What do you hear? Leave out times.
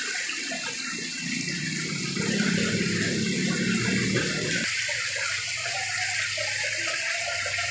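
Water splashing steadily into a live-fish holding tank, an even rushing hiss.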